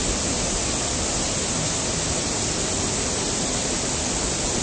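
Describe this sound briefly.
Waterfall running: a steady, unbroken rush of falling water with a strong hiss.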